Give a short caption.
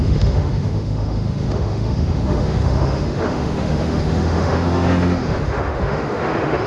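Motorcycle running under way, its engine note steady, with wind rushing over the microphone.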